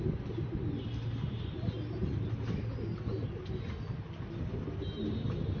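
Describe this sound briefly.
A loft full of domestic fancy pigeons cooing: many overlapping low cooing calls at once. The sound starts abruptly just after a short dropout.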